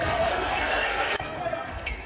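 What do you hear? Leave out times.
Indoor volleyball match audio echoing in an arena: the ball being hit during a rally, over loud voices from the stands.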